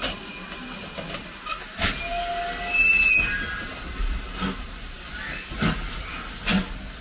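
Great Western small prairie tank steam locomotive moving slowly along the platform: a low rumble with a series of sharp knocks and a few brief, faint squeals from the wheels on the rails.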